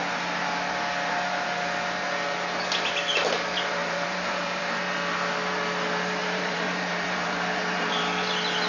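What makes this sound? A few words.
appliance hum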